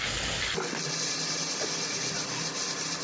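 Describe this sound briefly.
A hand-twisted glass salt grinder ratcheting as it grinds pink salt, over the steady sizzle of food frying in a pan.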